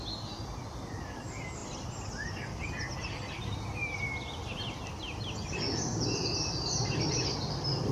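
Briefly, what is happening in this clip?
Small songbirds chirping and twittering, many short high calls overlapping, over steady outdoor background noise.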